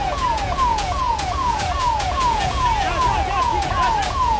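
Emergency vehicle siren sounding a fast, repeating falling wail, a little over two falling sweeps a second, over a steady low rumble with scattered clicks.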